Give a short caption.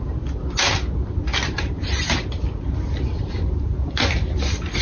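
Ring light tripod stand being handled and pulled out to its height: a series of about eight sharp clicks and short scrapes from its telescoping tubes and fittings.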